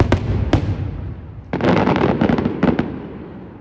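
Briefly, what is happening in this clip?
Aerial fireworks display: a steady low rumble of shell bursts.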